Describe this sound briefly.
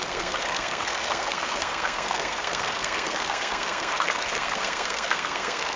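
Steady running water, like a small stream, with a dense patter of small splashes.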